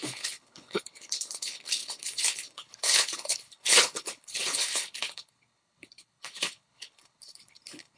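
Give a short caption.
Foil trading-card pack wrappers being torn open and crinkled, in several bursts of crackling with short pauses between, mixed with the light snap and shuffle of cards being handled.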